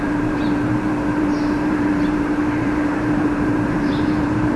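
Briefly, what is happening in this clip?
Steady hiss with a constant low hum, unchanging and without separate events: background noise picked up by the recording microphone.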